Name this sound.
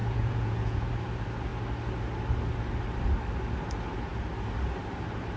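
pen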